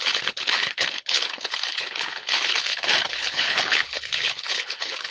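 Plastic courier mailer pouch and bubble wrap crinkling and rustling continuously as a bubble-wrapped parcel is pulled out of the pouch.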